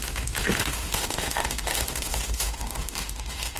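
Crinkling and rustling of large diamond-painting release paper sheets as they are unfolded and handled: a flurry of small crackles that thins out toward the end.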